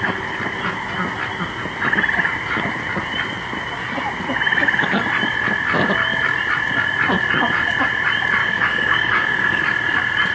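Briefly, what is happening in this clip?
Chorus of frogs calling at night: a steady, high, ringing chorus with rapid croaking notes coming and going over it.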